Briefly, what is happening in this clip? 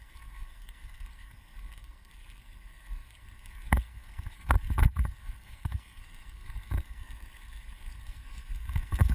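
Mountain bike ridden fast along a bumpy forest dirt trail: a steady low rumble of wind and tyres on the ground, with irregular sharp knocks and rattles as the bike hits bumps.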